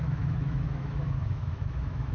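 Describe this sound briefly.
Engine of a motor vehicle running at idle.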